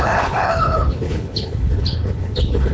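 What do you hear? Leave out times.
Quick, rhythmic scratching of a pen on paper as it shades in short strokes, with birds chirping in the background.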